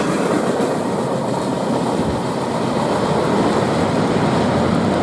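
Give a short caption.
Empty CSX coke hopper cars rolling past close by: steel wheels clacking in an even rhythm over the rail under a steady rumble.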